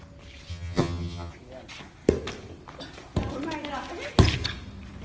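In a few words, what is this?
volleyball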